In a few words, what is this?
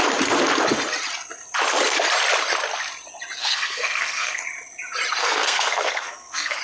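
water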